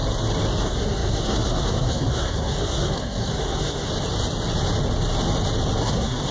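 Heavy rain drumming on a pickup truck's windshield and roof, heard from inside the cab, over the steady noise of the truck driving on a wet highway.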